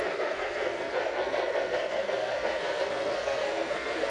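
Model freight trains rolling along metal track, a steady whir of their motors and wheels.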